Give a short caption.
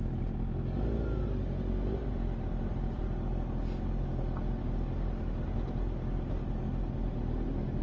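Superbike engines running at low speed over a rough dirt track.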